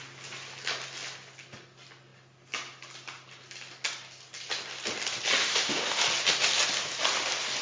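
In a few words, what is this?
plastic wrap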